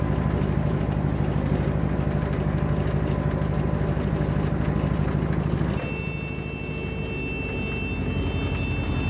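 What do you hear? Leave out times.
Tractor engine running steadily while turning the PTO shaft of a Zeppelin 70 chain round baler.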